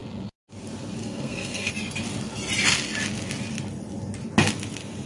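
Metal utensils working on an iron tawa: a short scrape of a metal spatula against the pan about two and a half seconds in and a sharp metallic clink near the end, over a steady low hum.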